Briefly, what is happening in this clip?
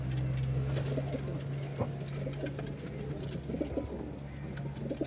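Domestic pigeons cooing, many birds at once, the cooing going on throughout.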